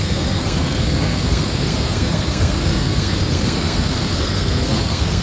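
Waterfall and the river below it rushing, a steady noise of falling and running water with no breaks.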